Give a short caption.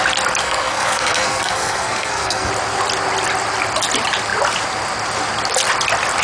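A hand splashing and swishing through a tub of water thick with soaked paper pulp: small splashes and trickles.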